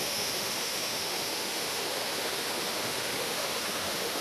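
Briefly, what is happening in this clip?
Stream water rushing down a bare rock slab at the head of a waterfall: a steady, close rush of falling water.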